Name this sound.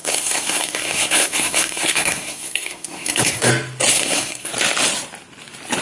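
plastic bag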